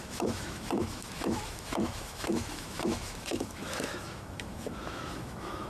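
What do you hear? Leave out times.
Schrade SCHF37 survival knife, a heavy 6 mm thick carbon-steel blade, chopping into wood.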